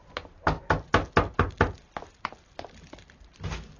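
Knocking on a wooden door: a quick run of sharp knocks, then a single duller thud near the end.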